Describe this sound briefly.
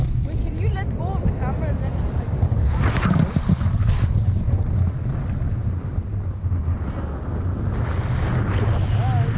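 Wind rushing over the camera's microphone in flight under a tandem paraglider: a loud, steady low buffeting that swells and dips as the airflow changes.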